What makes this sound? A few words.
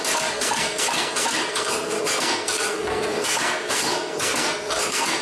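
power hammer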